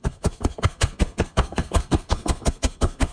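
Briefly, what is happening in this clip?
Hands working paratha dough on a floured tray.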